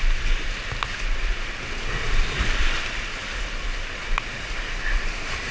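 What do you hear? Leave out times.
Rushing whitewater rapids splashing around a kayak as it is paddled through them, heard close up from a camera on the boater, with a heavy low rumble and a few sharp knocks.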